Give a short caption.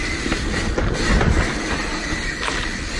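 Commencal hardtail mountain bike running fast down a rough dirt trail: a continuous rattle from the bike and tyres over the bumpy ground, broken by sharp knocks from impacts.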